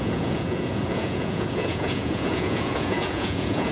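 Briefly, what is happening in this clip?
Freight cars of a passing train rolling by close up: steel wheels clattering and clicking over the rail joints, growing gradually louder.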